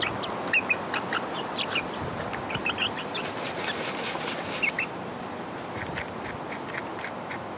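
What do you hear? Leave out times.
Hens dust-bathing in sand, giving short, scattered soft clucks and chirps.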